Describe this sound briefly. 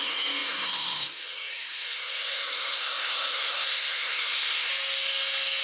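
Small handheld grinder with a cut-off wheel cutting through a fiberglass hood: a steady high motor whine over a loud gritty hiss, dropping lower while the wheel bites.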